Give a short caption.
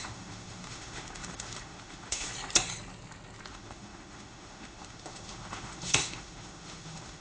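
A stainless steel pot of shrimp sour soup bubbling at the boil.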